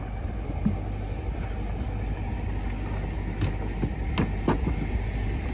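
Steady low rumble, with a few short sharp snaps and rustles as leafy branches are pulled and handled, the loudest two close together a little after the middle.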